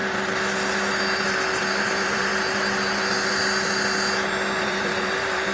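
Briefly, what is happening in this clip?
Electric nail drill (e-file) running steadily with its bit grinding old gel off a fingernail.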